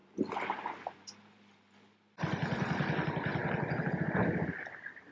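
Heavy truck's diesel engine running hard with a fast, even low pulsing, cutting in suddenly a little before halfway and cutting off abruptly about two seconds later. A short rush of noise comes about half a second in.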